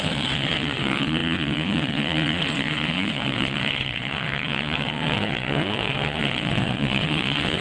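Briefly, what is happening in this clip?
Off-road racing motorcycles (enduro/motocross bikes) running on the course, several engines at once, their pitch rising and falling over and over as the riders rev and shift.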